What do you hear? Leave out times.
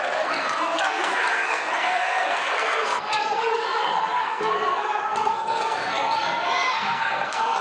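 Basketball dribbled and bouncing on a hardwood gym floor during live game play, with players and onlookers calling out indistinctly, all ringing in a large gymnasium.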